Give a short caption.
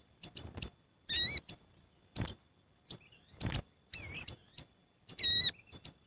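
A gathering of olive-backed sunbirds (sogok ontong) calling noisily together: rapid runs of short, sharp, high chirps, broken by a couple of brief pauses.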